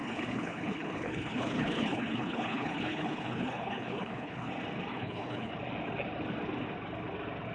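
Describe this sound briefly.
Kawasaki Mule utility vehicle driving along, its engine running with a steady note that shifts a little up and down in pitch.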